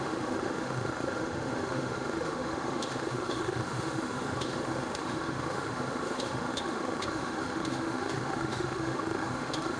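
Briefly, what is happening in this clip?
Steady roar of a gas wok burner under a steel wok during stir-frying.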